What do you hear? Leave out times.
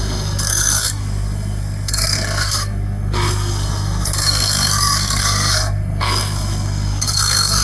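Handheld angle grinder working a steel pipe end in short passes: bursts of grinding hiss against the metal, with the motor's whine falling away each time the trigger is let go and the disc spins down. A steady low hum runs underneath.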